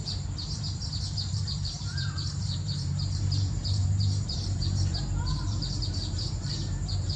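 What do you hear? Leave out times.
Weaver birds chattering in a dense, continuous run of fast high twittering.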